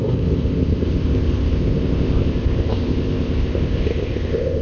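Husqvarna 701's big single-cylinder engine running loud and steady, heard close from a helmet camera, with other motorcycle engines around it. A short rising-and-falling pitch glide comes about four and a half seconds in.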